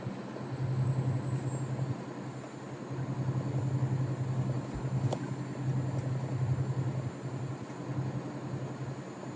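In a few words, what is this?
truck engine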